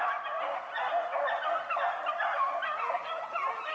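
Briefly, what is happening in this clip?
A pack of beagles baying together while running a rabbit, many voices overlapping in a continuous chorus.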